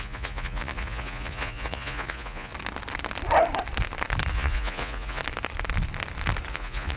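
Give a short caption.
Steady rain pattering, a dense even crackle throughout.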